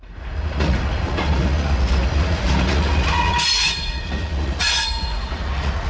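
CSX diesel-electric locomotive passing close by with its engine running in a low, steady rumble, its wheels squealing in high bursts about three and four and a half seconds in.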